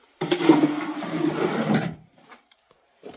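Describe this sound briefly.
Scattered light knocks and clinks of objects being handled.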